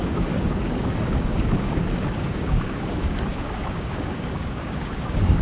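Steady rain falling, an even wash of sound with a strong low rumble underneath.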